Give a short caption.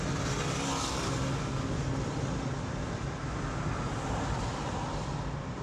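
Steady road and engine noise of a moving car, heard from inside on a smartphone.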